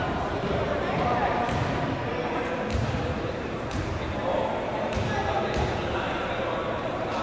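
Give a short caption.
Chatter of many voices echoing in a large gym, with a basketball bouncing on the hardwood court again and again.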